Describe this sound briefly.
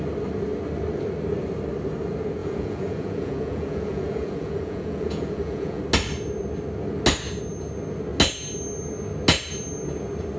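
Striker's sledgehammer hitting hot steel held on an anvil, forging tongs.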